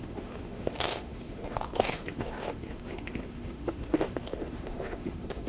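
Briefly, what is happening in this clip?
Close-up chewing and biting of crisp pizza crust: irregular crunches and crackles.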